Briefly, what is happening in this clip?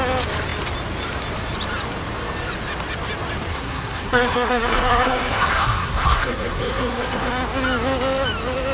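Willughby's leafcutter bee (Megachile willughbiella) buzzing in flight.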